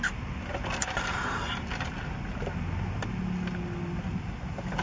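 Steady low rumble inside a parked car's cabin, with a few light clicks and rustles of eating and handling a drink cup and foil-wrapped burrito, a small cluster of them near the end.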